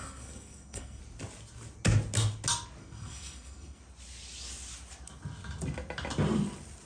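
Hands working bread dough: soft handling noises, three sharp knocks close together about two seconds in, then a hand rubbing across a wooden board and a soft thud near the end.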